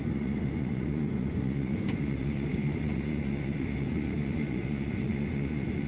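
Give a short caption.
Jet airliner cabin noise: a steady low rumble of the engines and airflow with a thin steady whine over it, heard from inside the cabin.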